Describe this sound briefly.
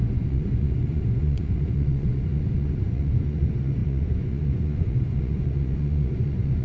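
Passenger aircraft cabin noise during the landing approach: a steady low rumble that does not change.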